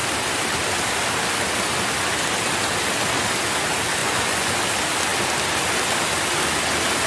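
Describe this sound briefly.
Steady rainfall, an even hiss of many drops.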